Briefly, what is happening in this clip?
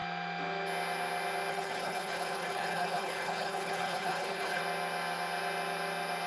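A 1986 Cortini L300 CNC mill running steadily while an end mill cuts metal, giving an even hum with a high whine on top.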